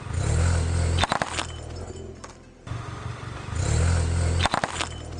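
A car rolls slowly over a row of glass light bulbs: a low engine and tyre rumble, then a quick cluster of sharp pops and crackling glass as the bulbs burst under the tyre. The same sequence is heard twice.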